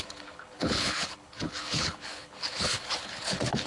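Cardboard boxes being handled and shifted: scattered knocks and thumps with short scraping, rustling bursts, the sharpest knock near the end.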